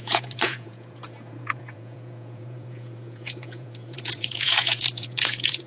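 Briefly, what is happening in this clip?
Foil trading-card pack wrapper crinkling and tearing in irregular bursts as hands struggle to pull open a pack that resists opening.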